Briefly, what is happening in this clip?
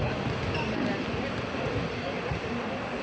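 Volleyballs being hit and bouncing on a hard indoor court floor: several separate sharp slaps over a steady murmur of voices in the hall.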